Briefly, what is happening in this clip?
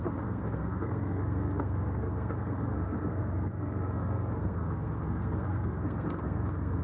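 Engine of a vehicle being driven slowly along a dirt track, running steadily with a low hum, heard from on board.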